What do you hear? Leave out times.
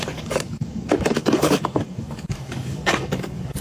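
Plastic bins and clear acrylic drawers being handled and set in place: many quick, irregular clicks, taps and knocks.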